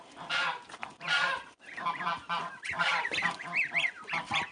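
A flock of goslings calling with many short, high, overlapping peeps that rise and fall, one after another, as they are herded along.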